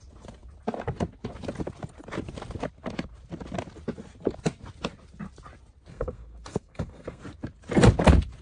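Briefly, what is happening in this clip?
Gloved hands refitting plastic engine-bay parts: the air filter housing, the clip on the air intake pipe and the battery tray pieces, with scattered clicks, knocks and rustles.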